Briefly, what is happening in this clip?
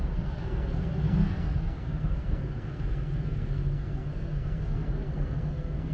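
Busy city square ambience: a steady traffic rumble with people talking.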